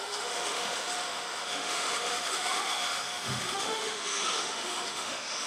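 Small electric motors and gearboxes of radio-controlled model construction machines whirring, with scattered light clicks.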